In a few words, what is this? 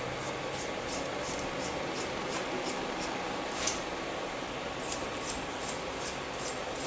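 scissors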